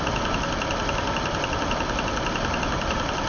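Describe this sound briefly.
9.5mm cine film projector running: a steady mechanical whirr with a fast, even clatter of the film transport.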